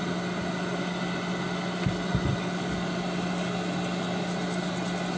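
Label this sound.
hot air gun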